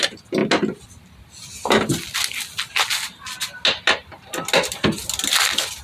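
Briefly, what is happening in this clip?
Irregular metallic clicks and clinks of hand tools: a ratchet's socket and extension being handled and set onto a bolt.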